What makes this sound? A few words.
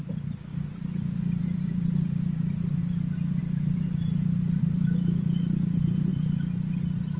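engine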